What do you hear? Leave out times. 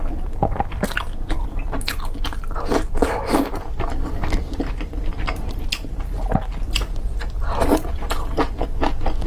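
Close-miked eating: a person chewing and biting rice and braised meat, with many quick wet mouth clicks and smacks and a few louder, longer ones spread through.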